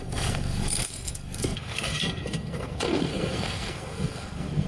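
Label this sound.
anchor chain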